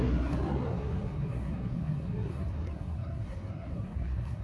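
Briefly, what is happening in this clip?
Road traffic going by on a city street, a steady low rumble.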